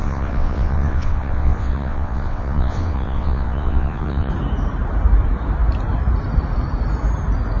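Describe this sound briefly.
Outdoor ambience.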